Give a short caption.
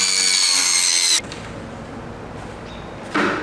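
Small table saw cutting a thin white panel fed along the fence.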